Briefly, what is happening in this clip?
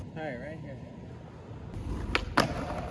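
Skateboard on a concrete ledge and asphalt during repeated trick attempts: many sharp clacks of the board popping, landing and striking the ledge, with the wheels rolling on rough asphalt in between.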